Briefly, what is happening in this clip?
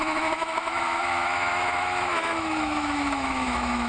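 BMW race motorcycle's engine under racing load, its pitch climbing as the bike accelerates and dropping as it slows for corners, three rises and two falls.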